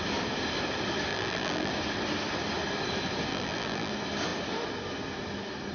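Freight train hopper wagons rolling past: a steady rumble and clatter of wheels on rail, with faint high ringing tones over it. The sound falls away near the end as the tail of the train goes by.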